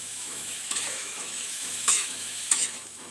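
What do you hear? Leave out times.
Vegetables frying in a spiced curry in a wok-like karai, sizzling steadily as a metal spatula stirs them.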